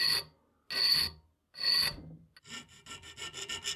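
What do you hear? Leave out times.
Hand file working metal.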